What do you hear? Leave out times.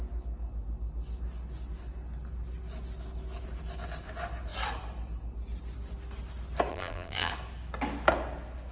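Chef's knife cutting the peel and pith off a whole orange on a bamboo cutting board: intermittent rasping strokes as the blade saws through the rind, with a couple of sharp knocks of the blade on the board. A steady low hum runs underneath.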